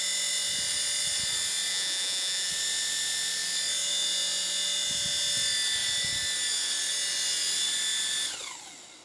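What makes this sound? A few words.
toy helicopter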